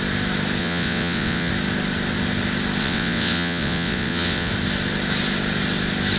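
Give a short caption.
Two fan-flywheel rowing machines being rowed hard: a steady whirring rush of air with a constant hum.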